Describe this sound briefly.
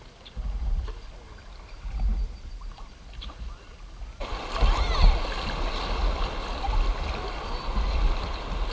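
River water rushing and splashing around a kayak's bow as it runs through a riffle, with low rumble from wind on the microphone.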